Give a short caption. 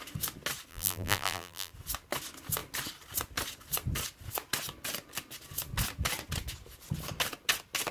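A deck of cards being shuffled by hand: a continuous run of quick, irregular clicks and flicks as the cards slide and slap against one another.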